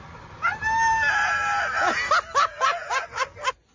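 Dog howling: one long held note that wavers, then a quick run of short yelping notes, about four a second, that stops suddenly near the end.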